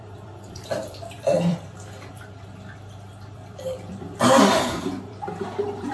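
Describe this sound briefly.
Face being washed at a bathroom sink.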